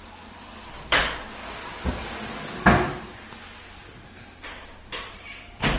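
A few irregular knocks or thumps, about five, the loudest about one and two and a half seconds in.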